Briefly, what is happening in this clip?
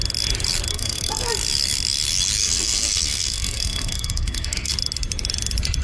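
Water splashing as a hooked salmon fights at the surface, over wind rumbling on the microphone.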